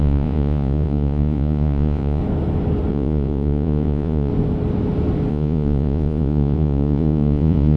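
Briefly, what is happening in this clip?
Steady cabin noise of a car driving on a snow-covered highway: tyre and road rumble with a steady low engine hum.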